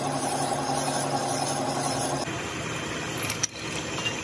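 Metalworking machines running steadily: a lathe turning a steel truck axle spindle with an even hum, changing about two and a half seconds in to a drill press boring into a steel hub, with a sharp click near the end.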